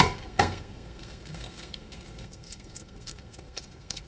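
Hard-boiled egg being shelled by hand on a wooden cutting board: a few sharp taps as the shell is cracked against the board in the first second, then faint crackling ticks as pieces of shell are peeled away.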